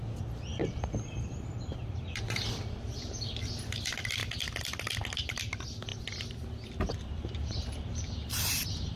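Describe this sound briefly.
Aerosol can of spray primer shaken.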